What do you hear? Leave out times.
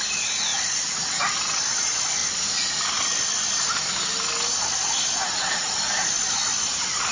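Outdoor nature ambience: birds chirping and insects calling over a steady hiss.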